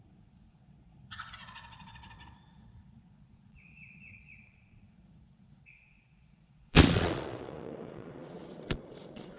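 A wild turkey gobbles once, a quick rattling call, with a few small bird chirps after it. About six and a half seconds in, a single loud bang rings out and dies away.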